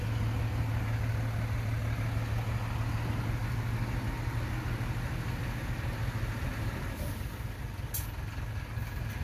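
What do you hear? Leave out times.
Diesel engines of heavy earthmoving machinery running steadily with a low drone.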